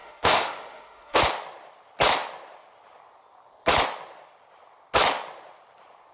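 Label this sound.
pistol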